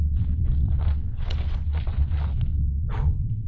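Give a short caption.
Footsteps shuffling on gravel and dirt, with rustling of clothing and gear, irregular short scuffs over a steady low rumble.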